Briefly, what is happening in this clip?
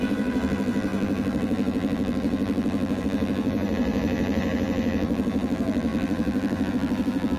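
Bharat 6.5 HP single-cylinder diesel pumpset engine starting.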